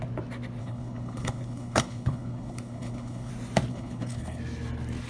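Knife blade slitting the seam between the flaps of a cardboard shipping box, with a few sharp clicks, the loudest about one and a half and three and a half seconds in.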